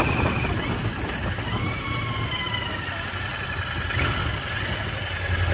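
Royal Enfield Interceptor 650's parallel-twin engine running at low road speed on its stock exhaust, with a thin high whistle that comes and goes over the engine note, gliding slightly in pitch.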